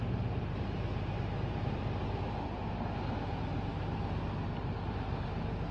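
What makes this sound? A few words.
bus engine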